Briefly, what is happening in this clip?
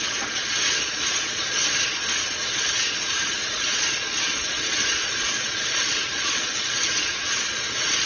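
Hottop drum coffee roaster running: pale, still unroasted-looking coffee beans tumble in the turning drum with a steady rustling hiss, early in the roast before any cracking.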